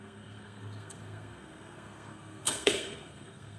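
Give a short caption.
A 60-pound bow being shot.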